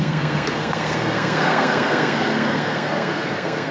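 Steady background noise of road traffic, swelling a little around the middle as if a vehicle passes.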